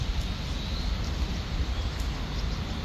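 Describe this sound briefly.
Steady outdoor riverside ambience: a faint, even hiss with a low rumble underneath and a few faint ticks.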